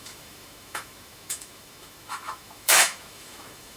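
A small screwdriver working at the lid of a container of gear grease: a few light clicks, then one loud sharp click about three seconds in.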